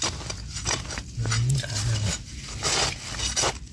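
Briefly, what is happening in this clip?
A small flat-bladed metal digging tool scraping and jabbing into dry sandy soil and leaf litter to dig out a termite mushroom.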